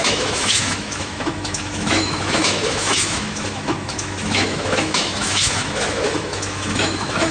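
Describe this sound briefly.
Rotary premade-pouch packing machine running.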